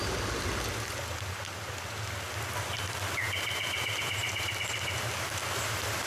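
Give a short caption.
Outdoor ambience.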